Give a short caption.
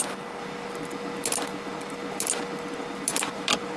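Hand-held wire strippers clicking as the ends of insulated wires are stripped.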